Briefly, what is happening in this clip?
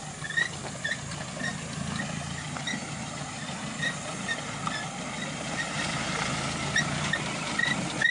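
Land Rover 110 engine pulling off-road.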